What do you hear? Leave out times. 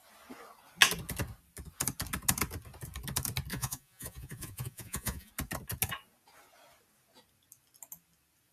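Computer keyboard typing.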